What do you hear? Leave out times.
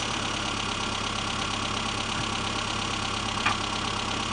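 Classic Rover Mini's A-series four-cylinder engine running as the car drives, its note rising and falling several times as it is revved and eased off.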